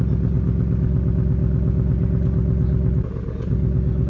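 2018 Ford Mustang GT's 5.0-litre V8 idling steadily through its quad-tip active exhaust in Track mode. The level dips slightly about three seconds in.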